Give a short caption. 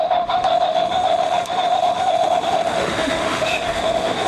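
O gauge model train running on curved track, with a long, steady, high whistling tone.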